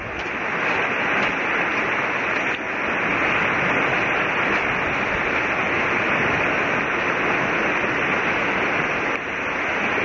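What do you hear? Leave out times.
Steady rushing of a swollen, fast-flowing river in flood.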